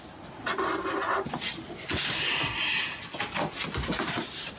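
Pen drawing on paper: faint irregular scratching strokes as small egg shapes are filled in, with a few short sharp taps near the end.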